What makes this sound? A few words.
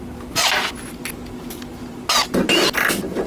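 drill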